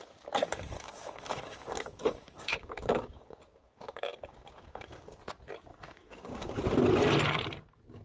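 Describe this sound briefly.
Stones knocking and scraping as they are handled on rocky ground and dropped into a metal wheelbarrow.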